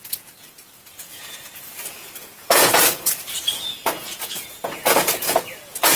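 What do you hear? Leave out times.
Toaster's sheet-metal parts clanking and scraping as its inner slotted chassis is pulled out of the outer shell and handled. There are several sharp metal knocks with a short ring.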